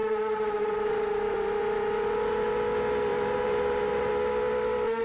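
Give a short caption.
FPV quadcopter's brushless motors and propellers whining loud and steady in flight, picked up by the onboard camera.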